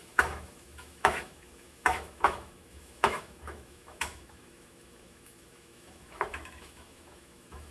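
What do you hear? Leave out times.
Spatula knocking and scraping against a frying pan while stirring chopped bell peppers and onion.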